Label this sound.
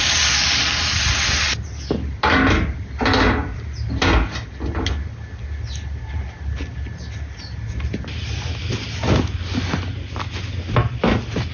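sizzling food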